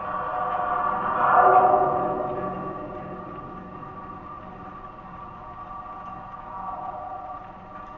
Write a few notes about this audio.
hidden sounds, contact mics on a hollow metal pole holding up the wires that power trams outside Tallinns main train station